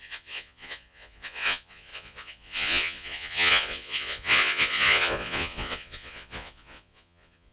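Foil wrapper of a 2024 Panini Score football card pack being torn open and crinkled by hand, the loudest tearing and crackling about two and a half to five seconds in, then lighter rustling as the cards come out.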